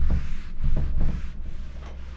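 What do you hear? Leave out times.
Whiteboard duster rubbed rapidly back and forth across a whiteboard, wiping off marker writing.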